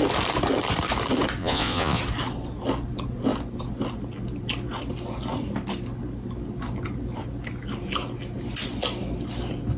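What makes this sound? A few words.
chewing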